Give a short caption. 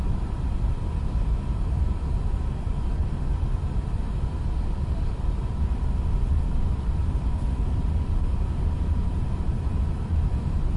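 Cabin noise inside a JR East E6 series shinkansen car cruising at about 300 km/h: a steady low rumble with a faint steady tone above it.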